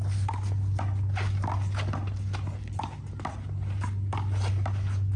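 A handball rally: the small rubber ball slapped by players' hands and smacking off the wall, about a dozen sharp irregular slaps half a second to a second apart.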